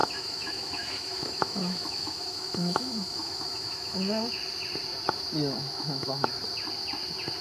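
Insects drone steadily at a high pitch, faintly. A few short, soft, low voice-like calls come in the middle, and a handful of sharp clicks fall throughout.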